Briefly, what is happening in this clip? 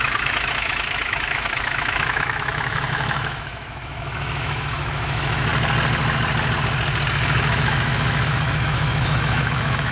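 Class 37 diesel-electric locomotive's English Electric V12 diesel engine working under power as it approaches hauling a train of coaches. The engine runs loud and steady with a deep drone.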